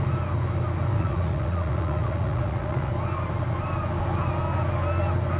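Steady low drone of a motorboat engine carried across the water, with short high chirping calls of birds coming and going over it, more of them in the second half.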